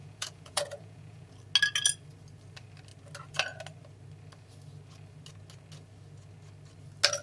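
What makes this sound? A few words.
hair clippers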